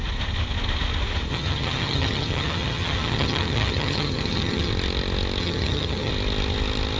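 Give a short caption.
KTM Duke 390's single-cylinder engine running at road speed under heavy wind rumble on the microphone.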